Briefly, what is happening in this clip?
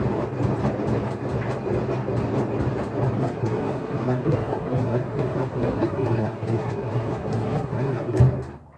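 LG front-loading washing machine running, its motor and drum giving a steady rumble with a fast rattling clatter.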